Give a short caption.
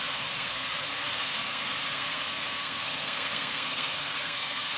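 Claas Lexion 540 combine harvester running steadily while cutting and threshing rapeseed, with a tractor and grain trailer running alongside.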